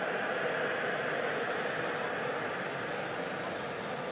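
Embraer 190 airliner's twin jet engines at takeoff power during its takeoff roll: a steady jet roar that eases slightly as the aircraft moves away.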